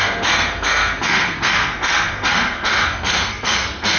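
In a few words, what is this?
knocking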